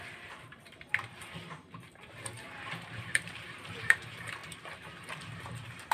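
Hand mixing thin spiced cornflour-and-maida batter in a steel bowl: continuous wet squelching and sloshing, with a few sharp clicks against the steel bowl.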